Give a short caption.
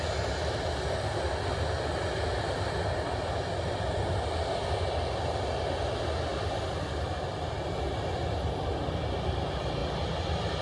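A concrete mixer truck's diesel engine rumbling past, its pitch rising in steps as it pulls away.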